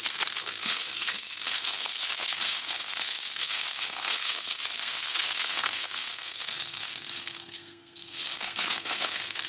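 Plastic packaging crinkling and crackling as a black plastic mailer is torn open and the bubble wrap inside is handled. The crackle is dense and continuous, with a brief let-up about seven and a half seconds in.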